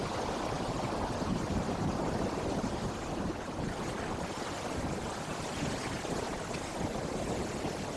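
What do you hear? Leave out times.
Sea waves breaking and washing over flat rock ledges, a continuous rush of water that swells and eases.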